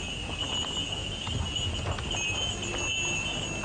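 A faint, steady high-pitched ringing tone, wavering slightly, with a higher tone above it.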